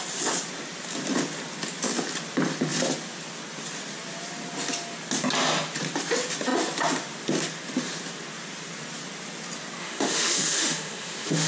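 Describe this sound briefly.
Styrofoam growbox being handled while tape is pressed over its vent slots: irregular taps, knocks and rubbing.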